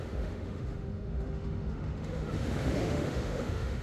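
Small waves washing up on a sandy beach, swelling a little under three seconds in, with wind buffeting the microphone.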